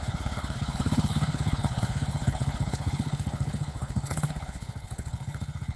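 1943 BSA WM20 motorcycle's side-valve single-cylinder engine running at low speed as the bike rides past, an even beat of exhaust pulses that swells and then eases off as it moves away.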